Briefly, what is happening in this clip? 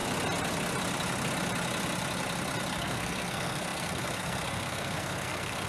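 Mack EM7 12.0 L inline-six turbo diesel engine of a 1999 Mack DM690S truck idling steadily.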